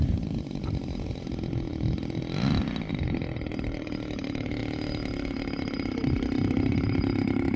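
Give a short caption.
Engine of a Factor 3D radio-controlled aerobatic model airplane running at low throttle as the plane rolls out and taxis on the runway.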